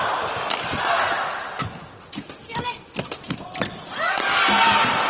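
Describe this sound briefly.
Badminton doubles rally in a large arena.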